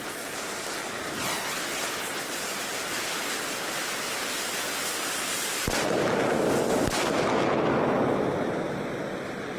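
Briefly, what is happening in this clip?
El Gato Mascleta Manual firecrackers going off: two pairs of sharp bangs about a quarter-minute apart, over a continuous rushing hiss that swells around each pair.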